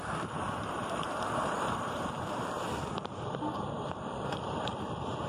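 Wind buffeting the microphone as a bicycle rides along a road: a steady rushing noise.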